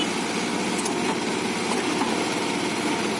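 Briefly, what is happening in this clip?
JCB JS81 excavator's diesel engine running steadily.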